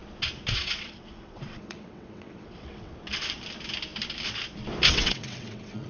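Several short bursts of crunchy rustling and scraping as crumb-coated, skewered hasselback potatoes are rolled in a glass baking dish and laid onto a foil-lined baking sheet. The loudest burst comes about five seconds in.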